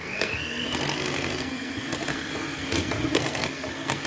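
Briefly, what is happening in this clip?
Electric hand mixer switched on.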